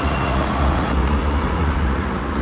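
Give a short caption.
Two Boeing CH-47 Chinook tandem-rotor helicopters flying over, a steady deep drone of rotors and engines that stays loud as they pass.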